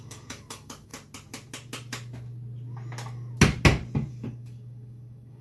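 Light rapid tapping, about four or five taps a second, as a spice grinder is knocked against a plastic funnel to shake ground celery powder into a spice jar, then two or three loud knocks about three and a half seconds in. A steady low hum sits underneath.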